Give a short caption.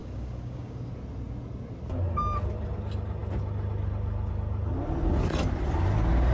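Sherp N 1200 amphibious ATV's engine running as the vehicle drives over dirt and through a river.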